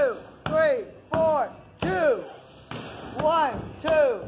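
Rapid roundhouse kicks smacking into a padded kick shield, about seven strikes evenly spaced roughly 0.7 s apart. Each impact comes with a short vocal grunt that rises and falls in pitch.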